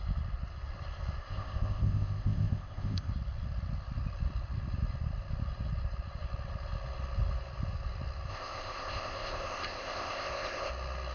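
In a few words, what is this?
tractor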